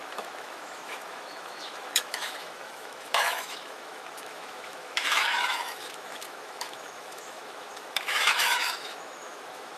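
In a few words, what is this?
pot stirring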